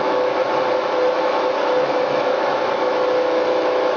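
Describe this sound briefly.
Electrostatic paint spray gun spraying.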